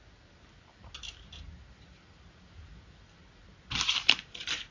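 Clear plastic bag being handled and crinkling: a few faint rustles about a second in, then a louder cluster of short crinkles about four seconds in.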